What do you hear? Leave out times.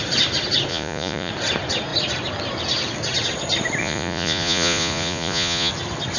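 Small birds chirping and twittering continuously, a dense chorus of many short calls.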